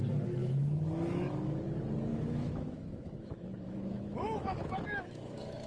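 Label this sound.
car engine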